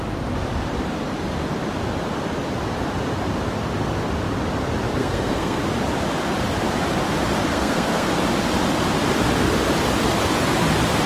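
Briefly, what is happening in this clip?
River water rushing over shallow rapids.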